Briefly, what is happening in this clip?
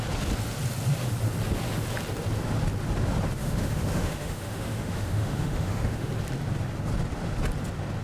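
Blizzard wind gusting against the microphone.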